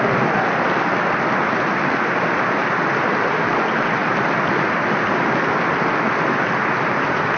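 A large audience applauding: many people clapping together in a dense, steady wash that starts to die away at the very end.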